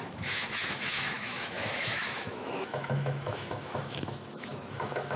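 Soft brushing and rubbing of hands spreading flour over pasta dough on a wooden board. About two and a half seconds in, it gives way to faint rapid ticking and a low hum from a hand-cranked pasta machine's cutter rollers as fettuccine feed out.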